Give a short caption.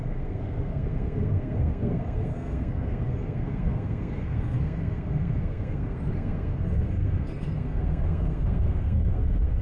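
Toronto Line 1 subway train running, heard from inside the car.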